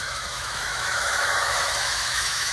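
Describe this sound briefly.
HO scale model train, a Roco electric locomotive hauling passenger cars, running on track with a steady whirring hiss of motor and wheels.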